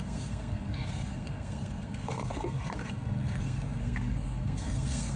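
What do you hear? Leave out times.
Paper cards and a printed booklet being handled and leafed through.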